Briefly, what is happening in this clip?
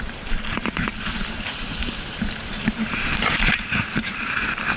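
Footsteps on a dirt forest trail, with brush rustling and a few sharp clicks and snaps.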